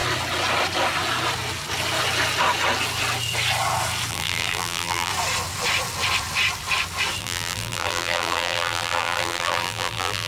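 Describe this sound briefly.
Garden hose spray wand jetting water onto an ATV, the spray hissing and splashing off the bodywork, racks and tyres as soaked-on cleaner is rinsed off.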